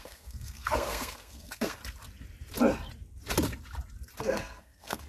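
Shallow pond water sloshing and trickling in soft, irregular bursts, stirred by a man wading beside a wooden boat.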